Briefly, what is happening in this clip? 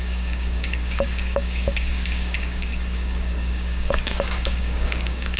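Scattered small clicks and taps of a rebuildable dripping atomizer's metal parts being handled.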